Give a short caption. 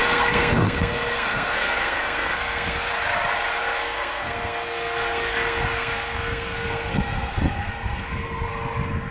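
Twin-turbine Eurocopter EC135 air-ambulance helicopter running at full power, with a high turbine whine over the rotor noise, as it lifts off and flies overhead.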